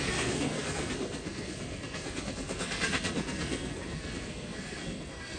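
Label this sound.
freight train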